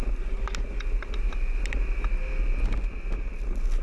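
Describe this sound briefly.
A vehicle on the move: a steady drone of engine and road noise over a heavy low rumble, peppered with sharp clicks and crackles.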